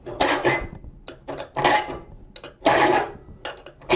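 Triangular saw file rasping across the steel teeth of a Disston D8 4-TPI rip saw held in a wooden saw vise, sharpening every other tooth. Four file strokes, about one every second and a quarter, with light clicks between them.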